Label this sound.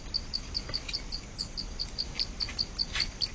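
insect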